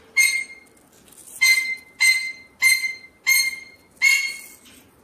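A white cockatoo biting chunks off a piece of apple held in its foot: six sharp crunches, each with a short ringing tail, most about two-thirds of a second apart.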